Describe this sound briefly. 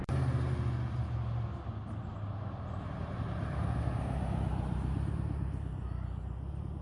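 Steady low rumble of street traffic.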